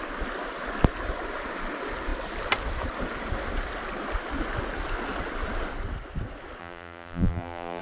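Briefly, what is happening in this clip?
River water rushing steadily over a riffle.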